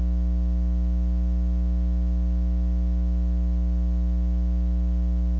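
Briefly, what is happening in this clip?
Steady electrical mains hum: a low, unchanging buzz with a stack of higher overtones.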